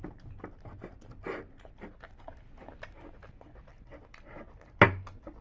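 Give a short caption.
A dog eating pieces of rice and carrot off a wooden table and a china saucer.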